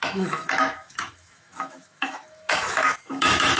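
A wooden spatula stirring and scraping vermicelli upma around a non-stick kadai, in a series of short, irregular strokes that run together into continuous scraping near the end.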